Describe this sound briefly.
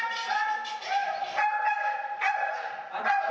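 Dog yipping and whining excitedly in high-pitched calls, one after another with hardly a pause.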